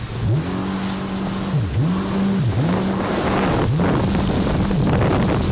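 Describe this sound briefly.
Jet ski engine running at speed.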